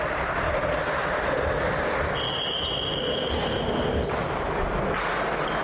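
Echoing sports-hall noise from spectators and players at a volleyball match. A single high whistle note is held for about two seconds near the middle, with a few dull low knocks.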